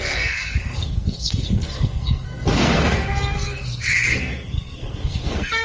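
Crows cawing a few times, harsh calls coming and going, with one loud, short thump about two and a half seconds in.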